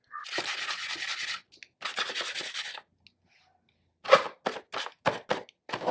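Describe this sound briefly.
A marker's tip rubbed and dabbed on a paper art-journal page.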